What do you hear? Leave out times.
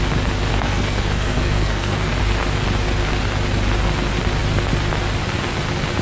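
Steady hiss of an old film soundtrack, with a thin steady high whine and a few faint crackles.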